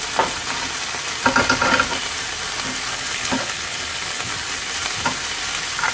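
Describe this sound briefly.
Bacon and Spam sizzling in a frying pan with a steady hiss. Tongs click against the pan as the pieces are placed and turned.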